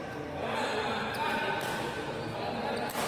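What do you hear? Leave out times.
Badminton play in an echoing hall: sharp, irregular clicks of rackets striking the shuttlecock, over steady chatter and calls from players and spectators.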